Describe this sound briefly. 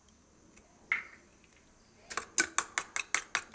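A metal spoon beats the mixture in a steel bowl.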